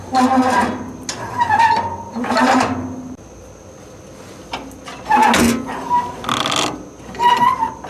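A run of short squeaks and knocks from metal mower parts being worked by hand as the drive belt is fitted onto the clutch pulleys, with a pause in the middle.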